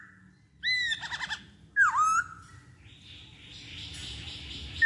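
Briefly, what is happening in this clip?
Black-throated laughingthrush singing: loud, clear whistled notes, many falling or hooked in pitch, given in short runs of two to four with pauses between, and a couple of softer raspy passages.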